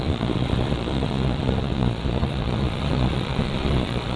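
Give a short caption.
Can-Am Maverick X3 side-by-side's turbocharged three-cylinder engine running under way, its pitch rising, holding and falling several times as the driver gets on and off the throttle, over steady road and wind noise.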